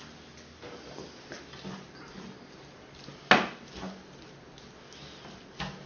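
Wooden spatula stirring a creamy tuna, pea and pepper filling in a frying pan, quiet scraping with a sharp knock about halfway through and a lighter one near the end.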